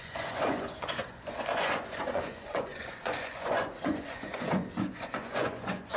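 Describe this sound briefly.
Long screwdriver scraping and prying hardened old body-cavity foam out of a rusted sheet-steel pillar, in irregular scrapes and knocks as the blade grinds the foam and strikes the metal.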